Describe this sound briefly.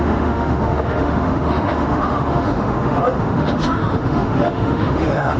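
Steady roar of an airliner cabin in flight: engine and airflow noise.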